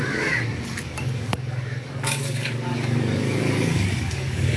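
A steady low motor drone, like a nearby engine running, growing louder toward the end, with a couple of sharp clanks of a metal ladle against the pot.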